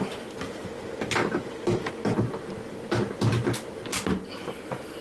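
A run of sharp clicks and knocks, about eight over three seconds, with quiet gaps between them.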